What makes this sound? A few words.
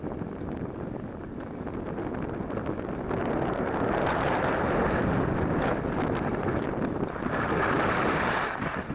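wind noise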